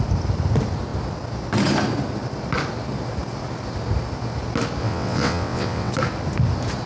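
Basketball bouncing on a concrete driveway: about six separate, irregularly spaced knocks, the loudest about one and a half seconds in, over a steady low rumble.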